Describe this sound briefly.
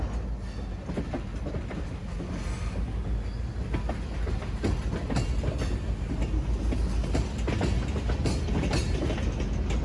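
Diesel freight train rolling past, growing steadily louder, its wheels clicking over rail joints.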